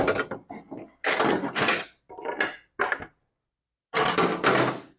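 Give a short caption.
Clatter and thunks of a metal drill-press vise, C-clamp and plywood boards being handled and set down on the drill press table.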